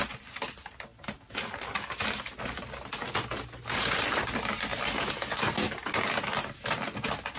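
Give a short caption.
A paper letter being handled and unfolded.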